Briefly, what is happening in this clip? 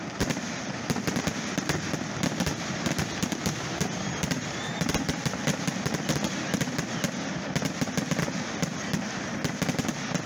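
Fireworks display: a dense, continuous barrage of aerial shells going off, with many rapid overlapping pops and bangs over a steady booming background.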